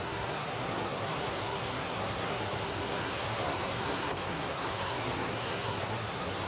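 Steady rushing of river water spilling over the sluice gates of an irrigation-canal intake weir, with the river flowing below.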